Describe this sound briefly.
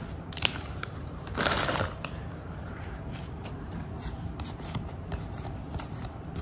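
A trading-card pack wrapper rustling and crinkling as it is opened.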